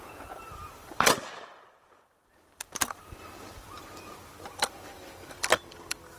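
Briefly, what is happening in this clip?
A series of shotgun shots.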